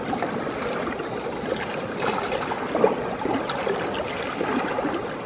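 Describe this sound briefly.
Wind rumbling on the microphone and choppy waves slapping and splashing against a canoe's hull as it moves across the lake.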